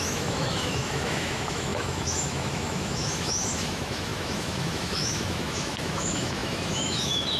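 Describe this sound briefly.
Birds calling outdoors.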